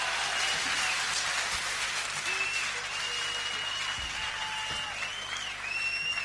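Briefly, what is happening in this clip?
Live concert audience applauding.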